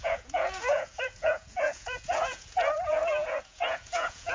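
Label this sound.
dog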